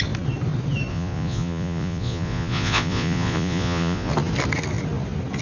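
A young common myna's bill pecking and tapping at its food on the netting: scattered sharp clicks, the loudest right at the start, with a couple of short, faint high peeps in the first second.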